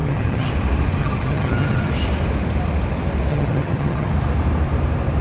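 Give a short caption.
City street traffic with a steady low rumble of heavy vehicles. Three short hisses of air sound over it, typical of a bus or truck's air brakes.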